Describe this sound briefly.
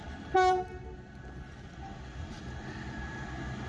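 Diesel-powered rail track machines, a ballast tamper and ballast regulator, running along the line.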